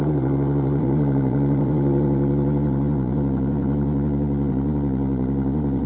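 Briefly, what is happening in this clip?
Ford Mustang GT V8 with a muffler delete and stock X-pipe, just after a cold start: the exhaust flares briefly.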